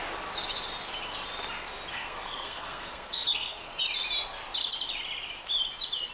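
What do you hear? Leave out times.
Small birds singing and calling outdoors.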